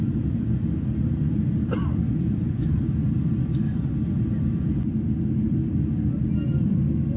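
Steady, loud low rumble of an airliner in flight, heard from inside the passenger cabin, with one brief click about two seconds in.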